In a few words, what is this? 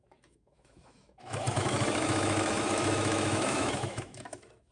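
sewing machine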